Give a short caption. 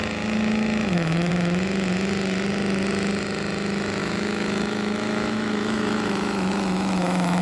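Chevrolet Silverado's Duramax turbodiesel V8 under full load pulling a sled.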